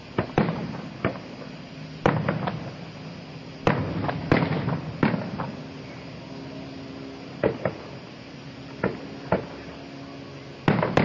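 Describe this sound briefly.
Fireworks display.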